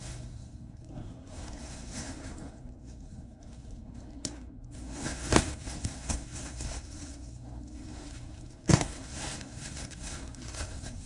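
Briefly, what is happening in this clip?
Thin plastic grocery bag rustling and crinkling as it is handled and pulled out of a cardboard box and its knotted handles are worked loose.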